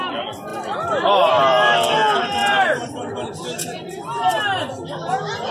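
People talking and chattering close by, with one voice loudest for about two seconds starting half a second in.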